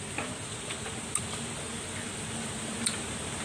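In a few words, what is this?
mouth clicks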